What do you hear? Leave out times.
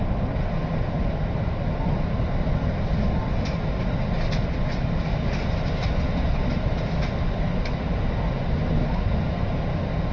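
Steady running rumble of a JR Biwako Line electric commuter train heard from inside the passenger car while it travels at speed between stations, with a few faint clicks scattered through it.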